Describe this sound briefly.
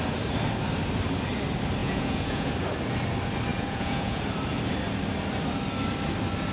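Steady din of workshop machinery in a board-cutting shop: a continuous rushing noise over a low hum, with faint thin whines in it.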